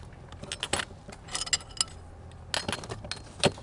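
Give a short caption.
Small glass chandelier bulbs with metal bases clinking and rattling against each other as they are handled in a plastic bag, a scattered series of sharp light clinks.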